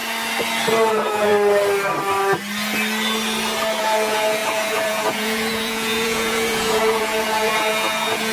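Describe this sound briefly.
Electric random orbital sander running on a wooden board, a steady motor hum with a rasping hiss of abrasive on wood.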